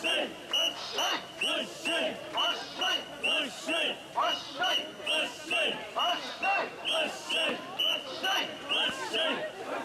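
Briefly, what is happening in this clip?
A crowd of mikoshi carriers, many of them children, chanting "wasshoi" in unison as they shoulder the portable shrine.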